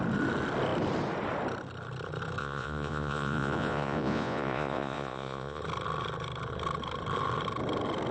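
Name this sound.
wind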